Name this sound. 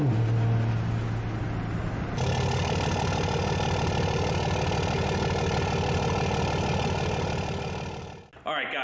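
truck engine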